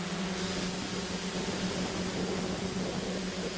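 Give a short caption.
DJI F550 hexacopter's six motors and propellers humming steadily in a hover, picked up by a camera mounted on the drone itself.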